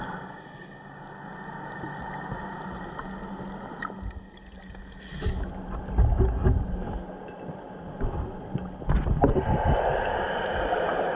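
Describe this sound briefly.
Muffled underwater sound picked up through an action camera's waterproof housing.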